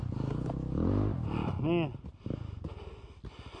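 KTM dirt bike engine running low, then cutting out about a second in, after a steep hill climb. Quieter scuffling follows.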